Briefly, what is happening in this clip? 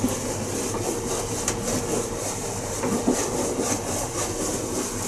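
Whiteboard eraser rubbing marker ink off a whiteboard in repeated wiping strokes, with a faint steady hum underneath.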